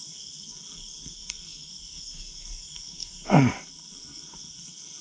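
Insects chorusing steadily at a high pitch, with a few faint clicks. About three and a half seconds in comes one short, loud, voice-like call that slides down in pitch.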